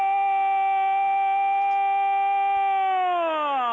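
Football radio commentator's long, drawn-out shout of "¡gol!", held loud on one steady high note, then sliding down in pitch over the last second.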